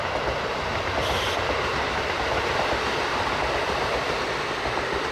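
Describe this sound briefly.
Diesel train passing close by on the Sekihoku Line: a pulsing engine drone under the clatter and rumble of wheels on the rails.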